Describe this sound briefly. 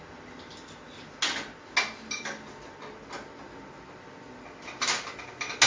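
A few separate sharp clicks and knocks at a gas stove as the burner is turned on and lit.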